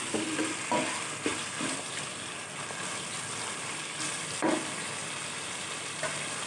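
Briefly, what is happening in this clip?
Beef mince and green peas frying in a nonstick pan with a steady sizzle, at the stage where the peas are being roasted in with the keema.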